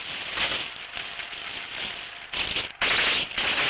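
Small-arms fire during a field exercise: a dense crackle of rapid shots that grows much louder about three seconds in.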